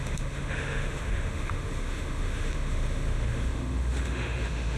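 Steady low rumble and hiss of wind on the microphone outdoors, the rumble swelling near the end, with a few faint clicks.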